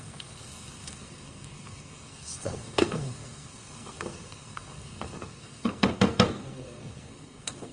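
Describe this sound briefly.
A pan of sliced onions frying with a steady sizzle, while a spoon knocks and scrapes against the pots in a few short clusters.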